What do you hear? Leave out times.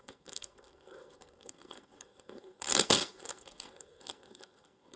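Irregular rustling and crinkling close to the microphone.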